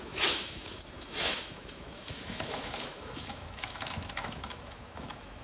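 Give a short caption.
Kittens scuffling and pouncing on a fleece blanket.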